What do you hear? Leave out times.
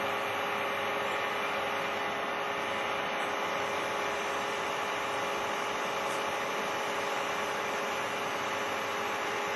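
Westlake Series 1 CNC knee mill running a program: its 3 HP inverter-driven spindle makes a steady whir with several fine whining tones.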